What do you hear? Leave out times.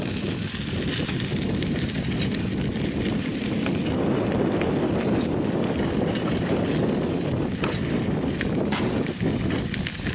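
Wind buffeting the microphone of a camera riding on a moving bicycle, with the bike rumbling and rattling over a rough dirt track.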